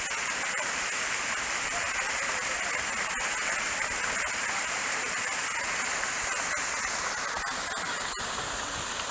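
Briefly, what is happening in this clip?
Waterfall: a steady rush of falling and splashing water.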